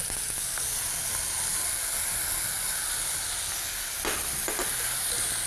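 Brown rice and red pepper sizzling in hot oil in a pot: a steady high hiss, broken by a few sharp clicks of the spatula against the pot, the loudest about four seconds in.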